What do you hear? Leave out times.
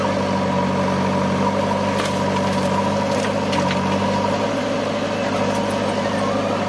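JCB 3DX backhoe loader's diesel engine running steadily, its pitch shifting a few times as the machine manoeuvres.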